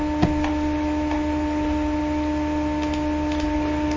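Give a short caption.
Steady hum with a few evenly spaced overtones, over a constant low noise floor. A handful of light clicks are scattered through it, fitting computer mouse clicks while zooming and choosing a drawing tool.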